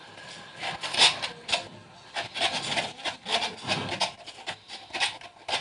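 A plastic stirring utensil scraping and stirring inside a foam cup of glue and shaving gel being mixed into slime: a run of irregular, scratchy strokes.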